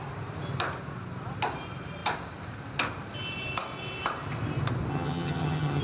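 Track-maintenance hammer striking the steel rails and fittings of a railway bridge: about seven sharp metallic knocks, some of them ringing on, spaced roughly half a second to a second apart. A low rumble comes in about halfway through, and a steady horn starts sounding near the end.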